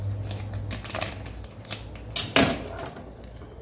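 Kitchen knife slitting open plastic vacuum packaging on a wooden cutting board: scraping and rustling with a few sharp clicks and clatters, the loudest about two and a half seconds in.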